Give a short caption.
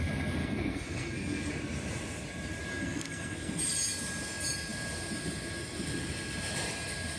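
Freight train of enclosed autorack cars rolling past close by: a steady, loud rumble of wheels on rail.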